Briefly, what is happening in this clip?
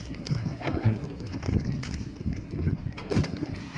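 Water sloshing and slapping against the hull of a small outrigger fishing boat, with wind on the microphone and a steady low hum throughout. Scattered sharp knocks and clicks come from work on board.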